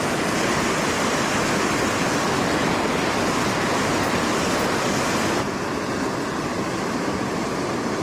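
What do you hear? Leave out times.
River rapids rushing: white water churning close by in a steady, loud rush.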